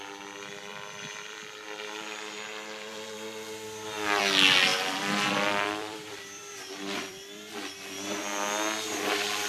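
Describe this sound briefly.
Gaui X4 V2 electric RC helicopter in flight: the steady whine of its motor and rotor blades.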